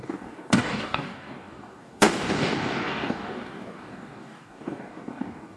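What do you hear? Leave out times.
Dominator Viper 10-shot shell cake firing shot after shot.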